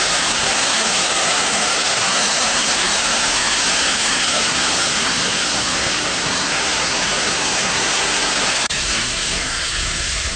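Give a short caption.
Waterfall rushing, a loud, steady wash of falling water.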